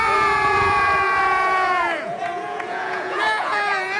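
A crowd cheering, led by one loud, high-pitched yell held for about two seconds that slides down and breaks off. More shouts and whoops follow near the end.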